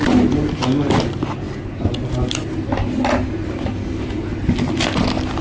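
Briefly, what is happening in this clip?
Cardboard shipping carton being handled and its flaps opened: scattered rustles, scrapes and light knocks of cardboard.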